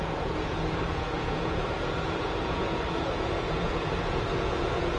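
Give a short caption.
Running noise inside a Seibu 2000 series electric train car, with the armature-chopper-controlled motors under way. A steady rumble carries a few held whining tones that creep up slightly in pitch, and the whole sound grows gradually louder.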